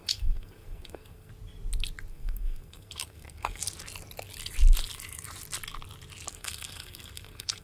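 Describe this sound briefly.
Close-miked chewing of a soft steamed meatball, with many small wet mouth clicks. Several dull low thumps come through it.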